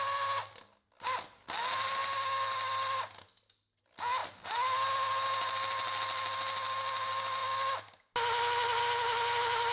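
Electric hand drill driving the oil pump through a long priming rod, pre-lubing the engine: the drill is run in reverse against the load of pumping oil pressure. It starts and stops several times, each start a short rising whine settling into a steady whine, with two brief blips, then runs steadily from about seven and a half seconds in.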